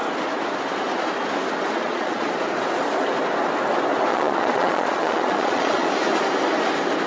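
Steady, even rushing outdoor noise with no distinct events, swelling slightly about halfway through.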